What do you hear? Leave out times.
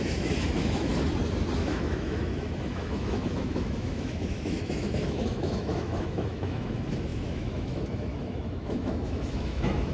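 Freight train cars rolling past at close range: steady noise of steel wheels on the rails, with repeated wheel clacks.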